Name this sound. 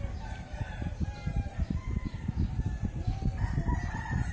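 rooster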